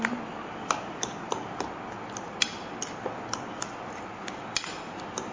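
Metal fork clinking against a bowl while mashing soft boiled eggplant: irregular sharp taps, about two or three a second.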